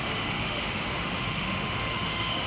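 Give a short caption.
Kintetsu 80000 series Hinotori electric limited express train pulling slowly into a station platform.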